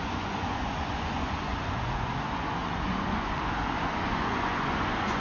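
Road traffic on a city street: a steady wash of tyre and engine noise, with one vehicle's engine rising in pitch as it speeds up around the middle.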